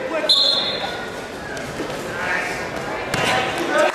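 Referee's whistle, a short high blast about half a second in, starting the wrestling bout. Spectators' shouts follow in the echoing gym, with thuds on the mat near the end as a wrestler shoots for a takedown.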